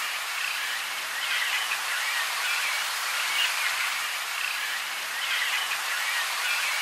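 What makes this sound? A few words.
animal chorus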